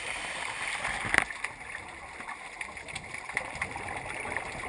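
Underwater sound picked up through a camera housing: a scuba diver's exhaled bubbles gurgling from the regulator over a steady hiss, with small clicks and one sharp knock about one and a half seconds in.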